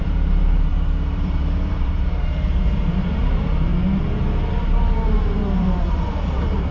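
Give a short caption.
Volvo excavator's diesel engine running steadily, heard from inside the cab as a low drone.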